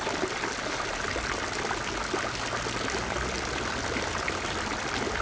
Linz, Hauptplatz, main square, fountain
(Sony PCM D50)
Oberösterreich, Österreich